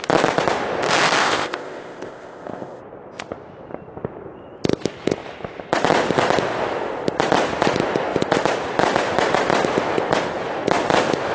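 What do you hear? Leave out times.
Fireworks batteries firing rapid bangs and bursts.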